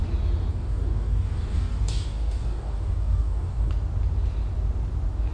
Sommer Morgen in einem Laubwald. Vogelstimmen, ein Flugzeug überfliegt die Region und im Gestrüpp bewegt sich vorsichtig und kurz aufgeschreckt ein Reh.
On a summer morning in a broadleaf forest. Bird whistles, a plane crossing the region and in the bushes the careful movements of a deer.